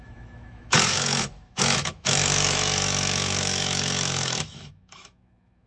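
Impact gun hammering a Loctite-secured 12 mm inverted 12-point steering-wheel bolt loose. It gives two short bursts, then one long burst of about two seconds, and a brief blip near the end.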